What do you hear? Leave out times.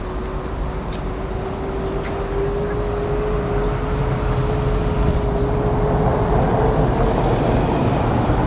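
Marti electric scooter riding along a road: a thin steady motor whine that slowly rises in pitch over a low rumble.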